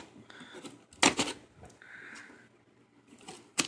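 Cardboard shipping box being handled and opened by hand: a few sharp knocks and scrapes of cardboard, about a second in and again near the end, with a short stretch of scraping in the middle.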